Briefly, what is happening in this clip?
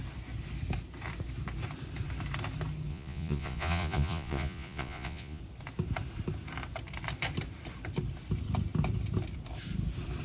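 Newborn kittens suckling and jostling at their mother cat's belly: many small, scattered clicks and fur rustling over a low rumble.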